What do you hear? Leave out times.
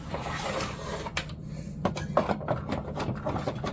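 Hard plastic toy pieces being handled and set into a pink plastic playset wardrobe.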